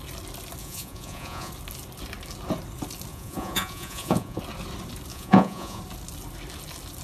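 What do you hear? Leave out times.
Hand kneading and squeezing a soft, sticky yeast dough in a bowl: faint wet squishing and crumbling, broken by a few sharp knocks.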